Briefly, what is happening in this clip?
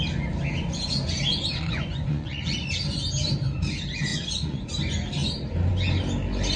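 Many caged parakeets and cockatiels chirping and squawking all at once, a dense overlapping chatter of short high calls, over a low rumble.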